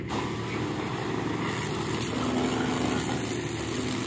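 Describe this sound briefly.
Pressure washer running steadily with a constant hum, its jet spraying hard onto a forklift's metal body and the gravel beneath.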